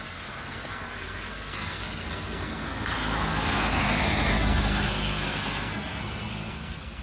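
A minivan driving past on a wet, slushy road, its tyres hissing through the water. The sound swells to its loudest about three and a half to four and a half seconds in, then fades away.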